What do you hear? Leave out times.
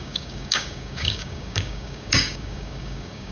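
Small plastic slime tubs with snap-on lids being handled and opened: irregular sharp plastic clicks and pops, some loud, as lids are pried off and the tubs are worked over a glass bowl.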